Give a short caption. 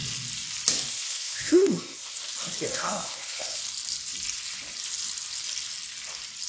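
Steaks with butter and hot dogs sizzling in cast iron skillets on the top of a wood-fired cook stove, a steady hiss. A few short knocks and scrapes of tongs and pan on the iron.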